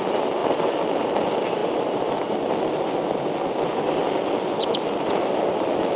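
Steady rushing noise from the outdoor nest-camera microphone, with a brief faint high chirp about four and a half seconds in.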